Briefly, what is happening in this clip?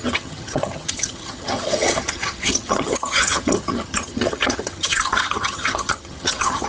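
Close-miked eating of chocolate cream-filled choux pastries: bites into the dusted pastry shell and steady chewing, with many small crackles.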